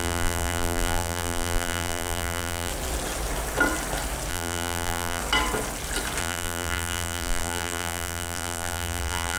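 Beef in a spiced tomato sauce sizzling in a granite-coated pot while a spatula stirs it, a steady sizzle with a light scraping. There are two sharp knocks, about three and a half and five seconds in.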